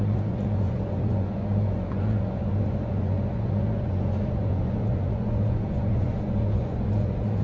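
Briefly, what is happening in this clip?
Steady low mechanical hum, a kitchen machine such as a fan or refrigeration unit, running throughout.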